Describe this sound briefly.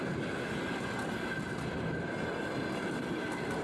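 A ChS4 electric locomotive hauling a passenger train past, getting louder as it approaches; a steady whine from the locomotive is heard until it goes by.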